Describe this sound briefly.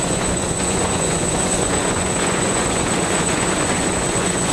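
An octocopter's eight brushless motors spinning 10-inch propellers in flight, heard from the camera on board: a steady droning hum with a thin high whine and a rushing hiss.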